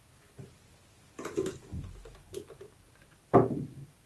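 A glass panel being wiped with a microfiber cloth: scattered short rubbing and handling sounds, then a louder soft thump near the end as the cloth is put down.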